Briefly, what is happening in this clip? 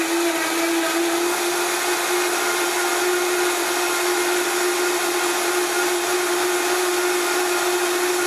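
Vitamix blender running at high speed, blending watermelon and cucumber chunks into a smooth liquid.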